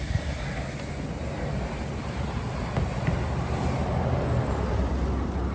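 Low, steady rumble of a motor vehicle engine, growing gradually louder.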